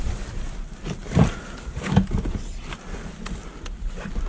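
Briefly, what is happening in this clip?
Plastic trash bags rustling and crinkling as items in a dumpster are pushed around and shifted by hand, with scattered knocks and a few heavier thumps.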